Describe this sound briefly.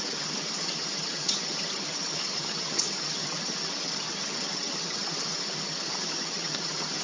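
Small teepee fire of dry sticks burning, with a few sharp crackles over a steady hiss.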